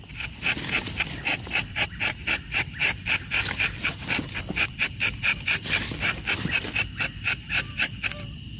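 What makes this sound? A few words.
insects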